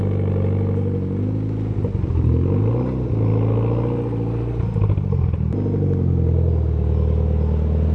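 Mitsubishi Lancer Evolution X's turbocharged four-cylinder engine running at low revs, its pitch rising and falling several times as the car moves slowly across gravel.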